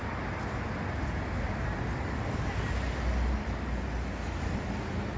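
Steady city street traffic noise, with a low rumble that swells briefly about halfway through as a vehicle passes.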